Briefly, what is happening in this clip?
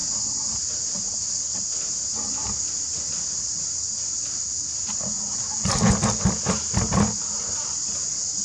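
A steady, high-pitched insect chorus runs throughout.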